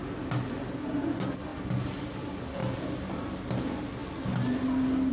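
A charred omelette sizzling on a cast-iron tawa, with a metal slotted spatula clicking and scraping against the pan about six times.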